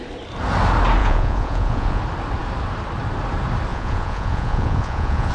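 Road and wind noise on a bicycle-mounted action camera while riding: a steady low rumble that comes in much louder about half a second in.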